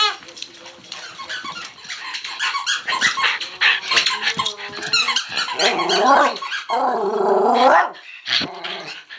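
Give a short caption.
Small dogs playing with a rubber squeak toy: repeated bursts of rapid squeaking, mixed with barking and growling.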